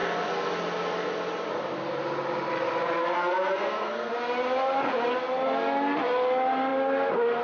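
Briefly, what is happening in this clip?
2018 Formula 1 car's 1.6-litre turbocharged V6 hybrid engine running loud.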